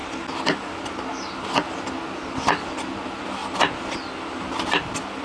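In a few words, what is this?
taps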